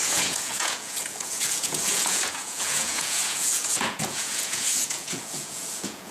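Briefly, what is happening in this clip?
Unboxing noise: plastic wrap crinkling, foam packing and cardboard rustling and scraping as a computer case is lifted out of its box, with scattered knocks.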